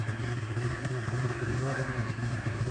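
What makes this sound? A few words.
snowmobile engine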